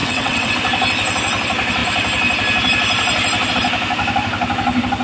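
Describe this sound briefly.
Home-built, engine-driven bandsaw mill running steadily with a fast, even chugging while a teak plank is fed through the blade.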